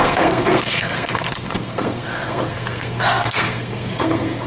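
Tabletop handling sounds: a cap being twisted off a small glass hot sauce bottle with a short scraping burst and a few light clicks, then the cap and a metal spoon handled on the table.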